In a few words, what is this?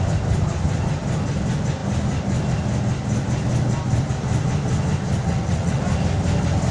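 van engine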